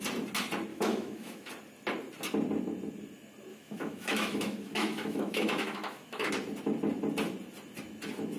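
Corrugated metal sheeting rattling and knocking in irregular clusters as a kitten paws and bats at its bottom edge.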